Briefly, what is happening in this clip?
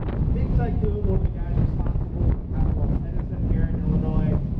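Wind buffeting the microphone aboard a moving tour speedboat, mixed with the rush of water and the boat's motor.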